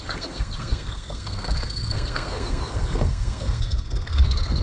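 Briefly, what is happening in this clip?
Spinning fishing reel being cranked, its gears giving a high, finely pulsed whir that rises and falls in pitch and breaks off and restarts as the handle turns. A low rumble of wind and water against the kayak runs under it.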